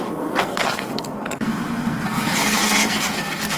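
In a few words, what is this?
RC car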